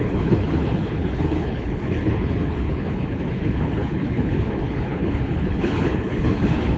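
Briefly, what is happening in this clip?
2001 Bombardier R142 subway car running through the tunnel, heard from inside the car: a steady rumble of wheels on rail.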